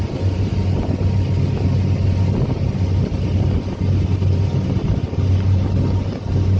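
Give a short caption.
Small ferry boat's engine running steadily under way, a low hum, with wind on the microphone and water rushing past the hull.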